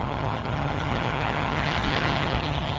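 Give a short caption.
Wind buffeting an outdoor microphone, a gusty rumble throughout.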